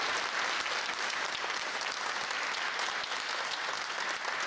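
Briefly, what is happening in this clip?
Large audience applauding.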